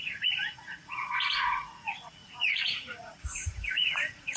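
Several forest birds chirping and calling in quick succession, the short chirps overlapping, with a sharp click near the end.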